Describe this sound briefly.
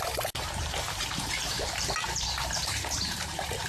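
Water trickling.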